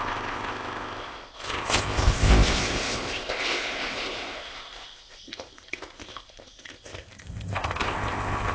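Tractor engine running steadily, broken about one and a half seconds in by a loud crash, then a spell of quieter rapid clicking before the engine sound picks up again near the end.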